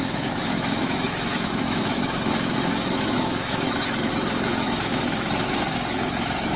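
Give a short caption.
Small engine of a self-propelled reaper binder running steadily as the machine cuts and binds wheat.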